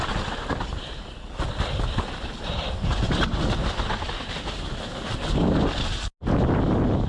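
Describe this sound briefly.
Loud wind buffeting the microphone, rumbling and gusting unevenly.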